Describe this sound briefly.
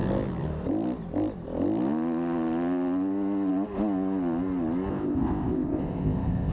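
Motocross bike engine ridden hard, its pitch climbing and dropping again and again as the throttle is worked and gears are changed, with wind noise on the microphone.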